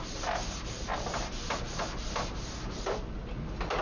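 Whiteboard eraser rubbing across a whiteboard in a series of quick, irregular strokes, wiping off marker writing.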